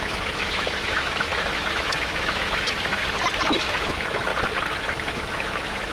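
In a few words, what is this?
frying oil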